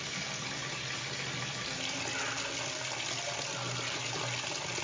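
Water from a wall tap pouring steadily into a plastic basin that is already part full, splashing and churning as it fills.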